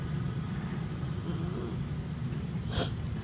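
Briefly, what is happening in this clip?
Steady low background rumble.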